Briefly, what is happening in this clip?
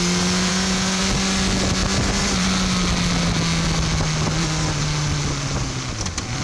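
Sport motorcycle engine heard from on board, accelerating through the gears.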